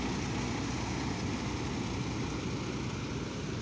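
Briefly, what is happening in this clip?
Combine harvester running steadily while harvesting grain: a loud, unbroken din of engine and threshing machinery.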